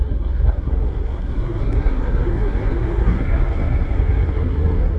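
Honda NC750 motorcycle's parallel-twin engine running at a steady cruise on the open road, mixed with a constant low rumble of wind and road noise.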